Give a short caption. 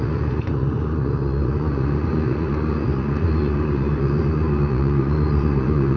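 CSX diesel freight locomotive running as a coal train approaches.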